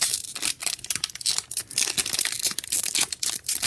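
Foil wrapper of a hockey trading-card pack crinkling and tearing as it is opened by hand: a dense run of sharp crackles, with one loud crackle near the end.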